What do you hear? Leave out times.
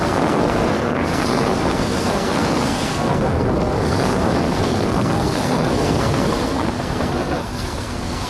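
Harbour ferry under way: a steady low engine hum under the rush of water and wind buffeting the microphone.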